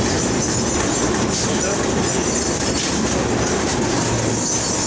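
Tram running along its track, heard from inside the car: a steady, loud rumble and rattle of steel wheels on the rails, with a few clacks.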